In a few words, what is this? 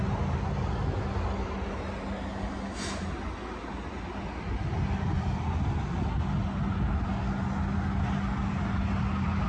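truck engine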